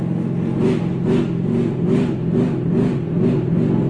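Monster truck engine running as the truck drives along, with a flag right at the microphone flapping in the wind about twice a second.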